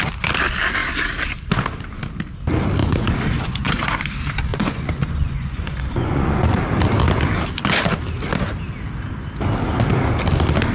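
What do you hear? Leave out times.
Aggressive inline skates rolling over cracked concrete paving, with frequent sharp, irregular clacks from the wheels hitting seams and from landings.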